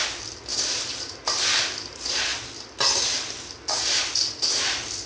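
A metal spoon stirring a bowl of dry puffed-rice chevdo in a metal bowl: crisp rustling in repeated strokes, about one a second, with occasional sharp clicks of the spoon against the bowl.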